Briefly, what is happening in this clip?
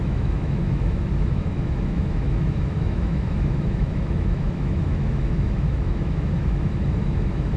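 Steady engine and airflow noise inside the cabin of an Airbus A320-family airliner.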